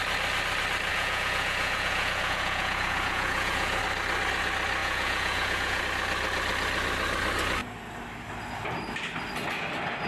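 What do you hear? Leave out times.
CAT 320 GC excavator's diesel engine running on a test run after repair. It idles steadily.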